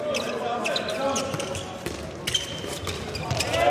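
Court sounds of a handball game in play: the ball bouncing on the indoor court floor, shoes squeaking briefly, and players calling out.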